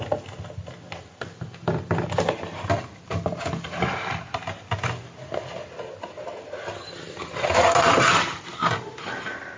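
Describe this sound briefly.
Irregular clicks, taps and scraping of a screwdriver and hard plastic parts being handled as an LED ceiling light is taken apart.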